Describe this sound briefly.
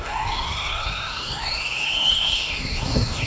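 Traxxas Slash 4x4 RC truck's electric motor and drivetrain whining as it accelerates, the pitch climbing steadily.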